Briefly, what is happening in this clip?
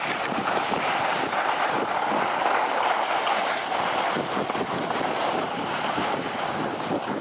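Skis sliding and scraping over packed snow on a downhill run, with wind buffeting the microphone.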